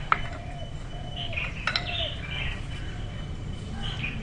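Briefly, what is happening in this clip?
Birds chirping in many short calls over a low, steady background rumble.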